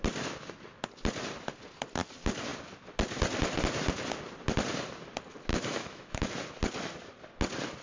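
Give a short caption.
A 25-shot, half-inch-bore salute cake firing.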